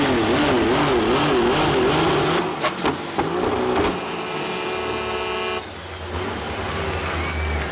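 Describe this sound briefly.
Pulling semi truck's turbocharged diesel engine at full power hauling the sled.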